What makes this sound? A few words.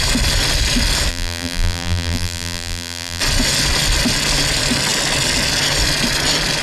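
aerosol spray can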